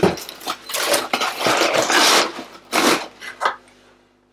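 Crinkly paper packing rustling and crunching in irregular bursts as a beer bottle is pulled out of its soft cardboard-mesh wrap, stopping about four seconds in.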